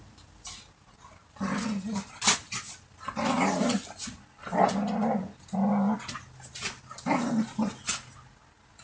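Dogs play-fighting, growling in a run of short rough growls from about one and a half seconds in until near the end, with sharp clicks between them.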